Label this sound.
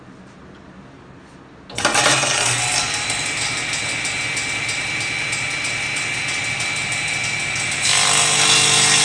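table saw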